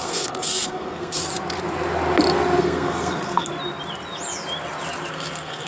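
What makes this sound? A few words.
spray paint can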